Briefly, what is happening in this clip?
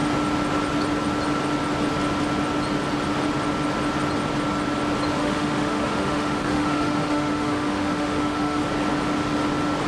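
Vibrating tea-screening machine running with a steady mechanical drone and a constant low hum.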